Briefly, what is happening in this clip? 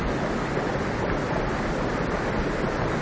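Steady low rushing of wind on the microphone.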